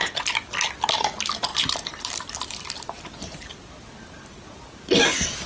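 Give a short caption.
Border Collie crunching ice cubes: runs of sharp crunches and clicks separated by short pauses.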